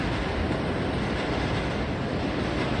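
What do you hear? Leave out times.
New York City subway trains running on elevated steel track.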